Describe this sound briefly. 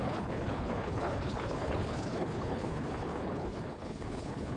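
Police Eurocopter EC135 helicopter running on the ground, a steady turbine whine with rotor noise, buffeted by wind gusts on the microphone.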